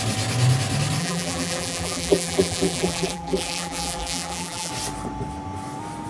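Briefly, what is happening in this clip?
Hand sanding a walnut end grain cutting board's edges with a sanding sponge, easing them to a faint 45 degree fillet: faint, repeated rasping strokes of abrasive on hardwood. The strokes pause briefly a few times.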